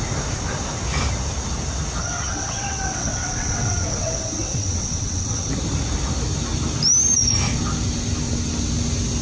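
A rooster crows faintly, a drawn-out gliding call about a quarter of the way in. About two-thirds through, a short, louder high-pitched squeak rises and falls.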